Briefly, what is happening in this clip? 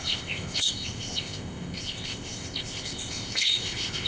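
Lovebirds chirping.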